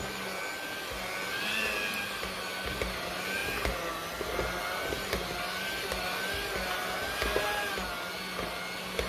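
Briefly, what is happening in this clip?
Electric hand mixer with twin dough hooks kneading bread dough in a bowl.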